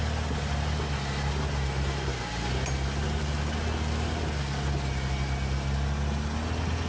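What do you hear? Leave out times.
Jeep Cherokee XJ engine revved up and held under load as the Jeep crawls up a steep rock climb.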